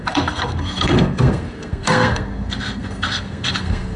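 Scattered knocks and clatters of hard parts and tools being handled, the loudest about two seconds in.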